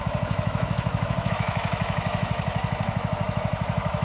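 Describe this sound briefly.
Single-cylinder 196 cc petrol engine of a tracked power barrow running.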